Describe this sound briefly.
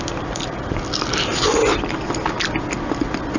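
Close-miked eating of a sauced chicken wing: bites, crunches, chewing and mouth clicks come in irregular bursts.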